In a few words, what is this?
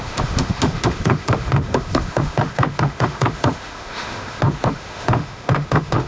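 knife chopping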